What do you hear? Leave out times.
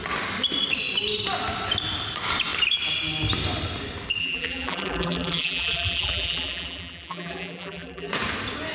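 Badminton rallies in a large gym hall: repeated sharp racket hits on shuttlecocks at irregular intervals, echoing, with players' voices underneath.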